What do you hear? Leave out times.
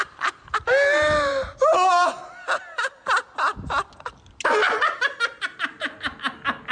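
Two men laughing heartily in quick ha-ha-ha pulses.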